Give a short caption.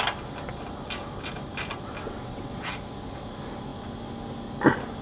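Scattered metallic clicks and clinks of hand tools on steel bolts and brackets while the bumper bracket hardware is tightened, a few at a time at uneven spacing.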